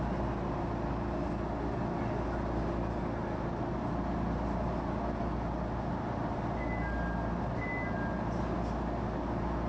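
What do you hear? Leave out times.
Running noise of a JR East HB-E210 series hybrid diesel train heard from behind the driver's cab: a steady rumble with a low hum.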